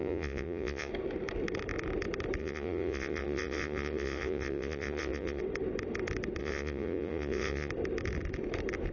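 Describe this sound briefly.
Steady rush of wind and tyre noise from a bicycle ridden at race speed, picked up by a GoPro camera's microphone.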